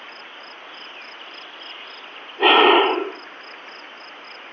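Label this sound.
sigh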